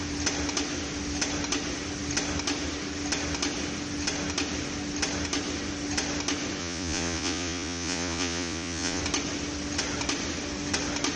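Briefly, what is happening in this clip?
Semi-automatic aluminium foil cup making press running: a regular series of quick stamping strokes over a steady hum, each stroke punching out a row of foil cups.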